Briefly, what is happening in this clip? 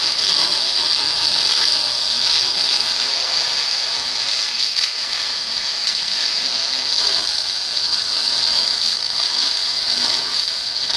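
MIG welding arc on a steel motor mount and frame, a steady hiss.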